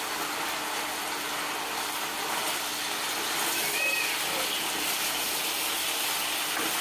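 Sliced brinjal and potatoes frying in oil in a pan, a steady sizzling hiss, as they are turned with a spatula.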